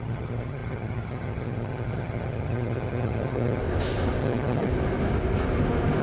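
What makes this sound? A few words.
freight train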